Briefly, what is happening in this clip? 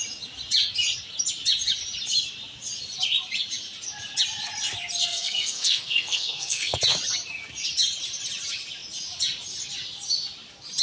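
Many small birds chirping together in a continuous, busy chorus of short high notes.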